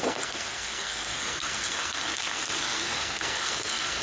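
Battered cauliflower florets frying in hot oil in a pan: a steady sizzle with scattered small pops and crackles.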